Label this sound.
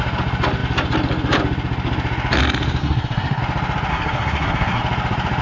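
sawmill engine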